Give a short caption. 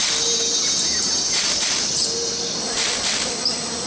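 Jungle ambience.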